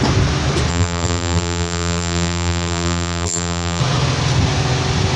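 Steady mechanical hum, with one light metallic clink about three and a half seconds in.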